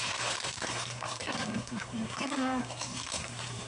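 A plastic crisp bag crinkling and rustling as a hand rummages in it and handles it, in short scattered crackles.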